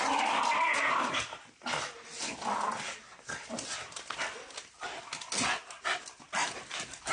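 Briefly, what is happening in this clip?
Patterdale terriers playing and chasing: scattered sharp clicks and scrabbles.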